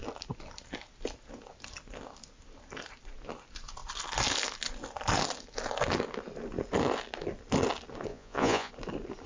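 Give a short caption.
Close-miked chewing of a flaky laugen (pretzel) croissant: a dense run of crisp crunches and crackles from the pastry layers.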